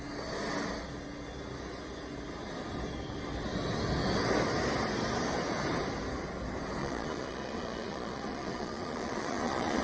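Storm wind blowing hard across the microphone, with water spraying up from the road. The rushing noise is loudest about halfway through.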